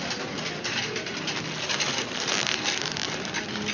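Plastic bag of jumbo cotton balls crinkling as it is handled close to the microphone, a dense crackle throughout.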